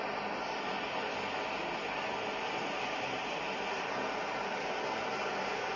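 BULIN BL100-T4 multi-fuel stove burning pressurized kerosene, its burner giving a steady, even rushing hiss.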